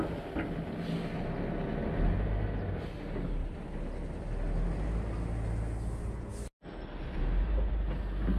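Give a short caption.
Front-loader tractor engine running and revving under load while its bucket tips oats into a grain trailer.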